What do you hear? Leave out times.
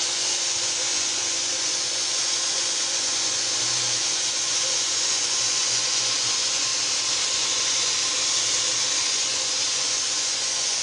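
Graco HVLP turbine paint sprayer running, with a steady hiss of air rushing from the spray gun over a steady whine.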